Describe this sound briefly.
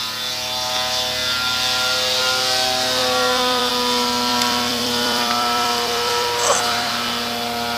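Electric motor and propeller of a small RC plane whining in flight, its pitch stepping up and down with the throttle, over a steady electrical hum.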